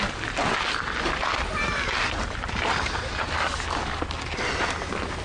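Footsteps crunching along a volcanic cinder path at a walking pace, one short crunch every half second or so.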